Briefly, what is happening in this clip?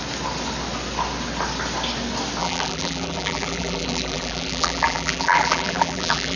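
American bully dog licking and gnawing at the skin of a raw turkey leg: scattered wet smacking and clicking sounds.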